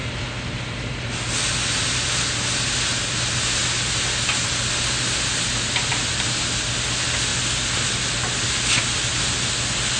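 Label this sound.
hiss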